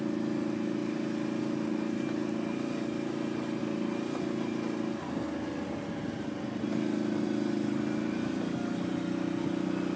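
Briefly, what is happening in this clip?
ATV engine running steadily while riding over rough grass.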